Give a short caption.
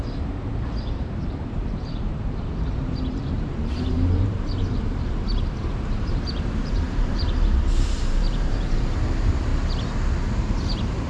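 Street traffic heard from a moving bicycle: a steady low rumble of road and wind noise.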